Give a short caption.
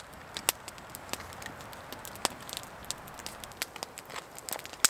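Wood campfire crackling, with many irregular sharp pops and snaps over a soft steady hiss.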